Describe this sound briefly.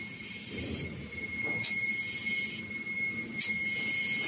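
1850 mm kitchen-towel and toilet-paper rewinding machine running.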